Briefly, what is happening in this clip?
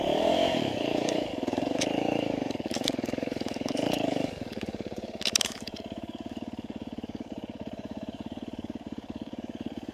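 Dirt bike engine revving in bursts, pitch rising and falling.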